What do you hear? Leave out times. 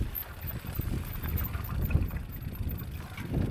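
Wind buffeting the microphone over the rumble and rattle of a mountain bike rolling down a rough, stony dirt singletrack, with irregular jolts from the rocks.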